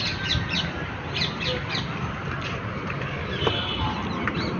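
Several birds calling in short, quick, high chirps, thickest in the first two seconds or so and sparser after, over a steady low rumble.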